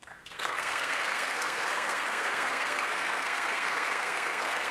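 Audience applause: a few scattered claps, then within about half a second a full, steady round of clapping.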